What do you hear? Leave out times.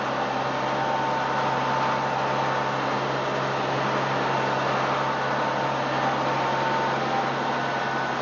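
New Holland 1915 forage harvester's engine running steadily inside a shop, with a constant whine over the engine note.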